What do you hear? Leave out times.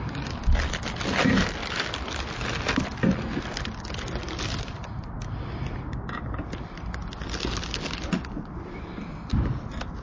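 Clear plastic wrapping crinkling as a plastic-covered backrest pad is handled and pressed into position.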